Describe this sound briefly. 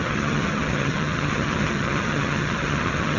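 Steady rain falling, an even unbroken hiss with no break or change.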